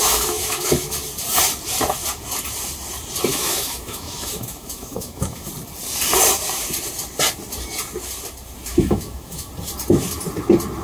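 Fabric rustling of a riding jacket and small items of gear being handled, with several sharp knocks near the end.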